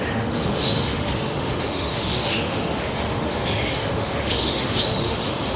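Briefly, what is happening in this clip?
Songbirds chirping and singing in many short, overlapping calls throughout, over a steady background hiss of outdoor noise.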